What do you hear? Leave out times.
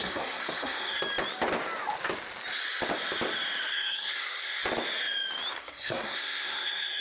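Consumer firework cake firing shot after shot: a dense run of bangs and crackling.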